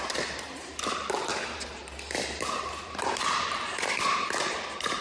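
Pickleball rally: a quick series of sharp pops as paddles strike the hollow plastic ball, with the ball bouncing on the hard court in between, each hit ringing briefly in the hall.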